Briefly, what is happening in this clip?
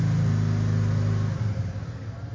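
Motor vehicle engine running close by.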